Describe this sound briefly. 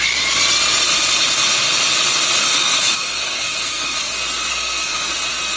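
Drill press running in two long spells, drilling holes in a thin clear plastic box; each time the motor's whine rises as it spins up, and the run stops suddenly.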